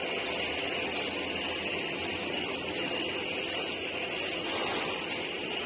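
Plastic sheet extrusion line running: a steady mechanical drone with a constant high whine.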